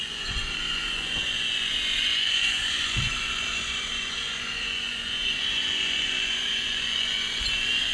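A small remote-control toy helicopter's electric motor and rotor, a steady high-pitched whine as it hovers and flies, swelling slightly a couple of seconds in. Two soft, low thumps come partway through.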